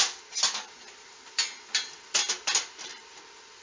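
Irregular metal knocks and clanks, about seven, as steel parts are handled and knocked about on a steel welding table, each with a short ring.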